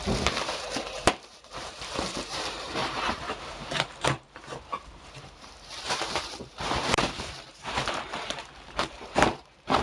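Bubble wrap being pulled and crumpled by hand: continuous crinkling with irregular sharp cracks.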